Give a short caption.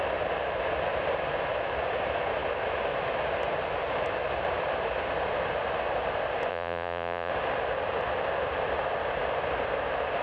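Avro Vulcan's Rolls-Royce Olympus turbojets running at a steady setting during a ground engine test, a continuous loud rushing roar with no change in level.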